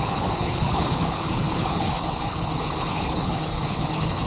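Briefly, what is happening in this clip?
Motorcycle engine running under way with wind rush, heard from a chest-mounted action camera on the rider.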